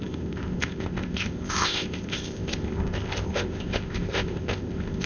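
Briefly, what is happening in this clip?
A person biting and chewing food close to the microphone.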